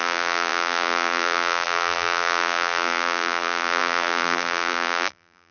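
Heavy rain falling on leaves and wet ground: a steady, dense hiss that cuts off abruptly about five seconds in.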